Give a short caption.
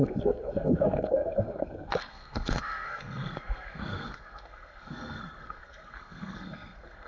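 Pool water splashing and bubbling around a camera held underwater.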